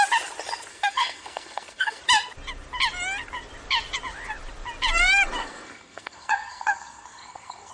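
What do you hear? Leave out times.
Eurasian coots calling: a series of short, sharp, pitched calls at uneven spacing.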